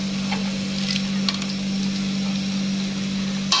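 Rice-flour and peanut batter (peyek) frying in hot oil in a wok, a steady sizzle, with a few faint clinks of a metal ladle and strainer. A constant low hum runs underneath.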